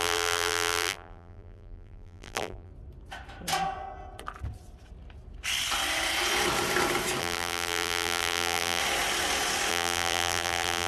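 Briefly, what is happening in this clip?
Power ratchet with a 12 mm socket backing out bolts, running in two steady bursts of motor whine.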